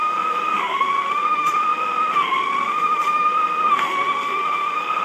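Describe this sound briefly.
Shark Sonic Duo floor scrubber's motor running with a steady high-pitched whine while buffing polish into a hardwood floor.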